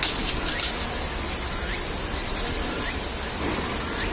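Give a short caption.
A steady, high-pitched chorus of singing insects, finely pulsing without a break.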